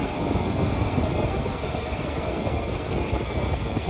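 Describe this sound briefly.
Farm tractor engine running steadily as it tows a hay wagon, a continuous low rumble.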